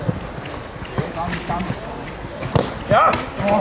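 Football players shouting on an open pitch, with a few dull thuds of the ball being kicked. The sharpest kick comes just under three seconds in, followed at once by a loud shout.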